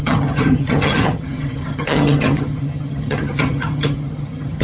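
Plastic ELT unit knocking and clattering against its metal mounting tray as it is set in and strapped down: a run of quick knocks, one loud clunk about two seconds in, more rattles later and a last sharp knock near the end.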